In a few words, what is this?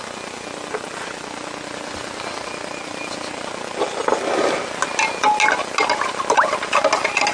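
spoon in glass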